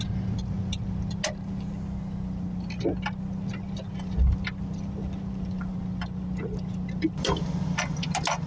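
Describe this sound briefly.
A Ford Fiesta Mk2 XR2's carburetted 1.6-litre four-cylinder engine runs with a steady low drone, heard from inside the cabin.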